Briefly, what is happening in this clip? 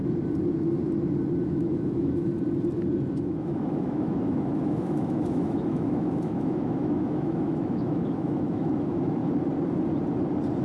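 Steady cabin noise of a Boeing 737-800 in flight: engine and airflow rush heard from inside the cabin.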